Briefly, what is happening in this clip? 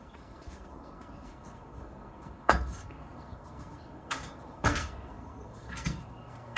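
Metal bars of a home-built 270-degree vehicle awning frame being moved by hand on a roof rack.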